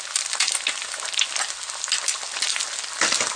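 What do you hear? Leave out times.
Salmon fillets frying in hot oil in a pan.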